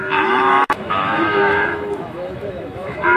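Cattle mooing: one long moo about half a second in, and another starting near the end. A single sharp click cuts through the first moo.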